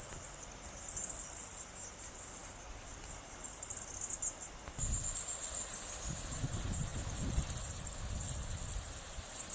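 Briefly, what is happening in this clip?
Insects chirring in a dense, high-pitched pulsing chorus.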